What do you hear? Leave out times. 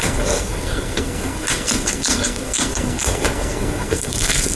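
Close-miked eating sounds: chewing and lip smacks, with irregular soft clicks and wet noises of fingers working rice and mutton, as the food is eaten by hand.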